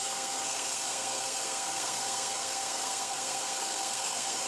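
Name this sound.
belt sander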